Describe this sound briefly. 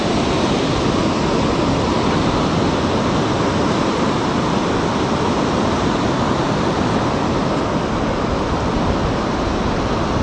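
Surf washing in on a flat sandy beach: a steady, unbroken rush of waves.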